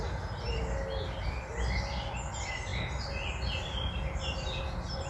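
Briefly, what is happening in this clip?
Wild birds singing, a scatter of many short chirping notes throughout, over a steady low rumble of outdoor background noise.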